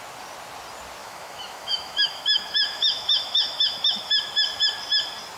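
Japanese sparrowhawk calling: a rapid series of about fourteen short, sharp whistled notes, about four a second, starting about one and a half seconds in and ending about three and a half seconds later.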